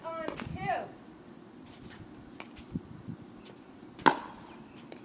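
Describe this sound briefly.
Pickleball rally.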